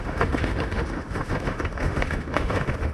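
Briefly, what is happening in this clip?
Lump charcoal poured from a paper sack into a metal chimney starter: a continuous clattering rattle of chunks tumbling onto each other and the metal, with sharper knocks from the bigger pieces.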